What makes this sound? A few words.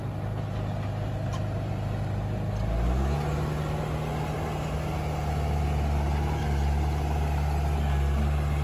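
bulldozer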